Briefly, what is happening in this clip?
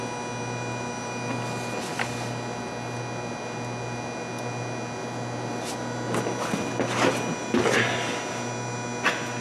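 Steady low electrical hum.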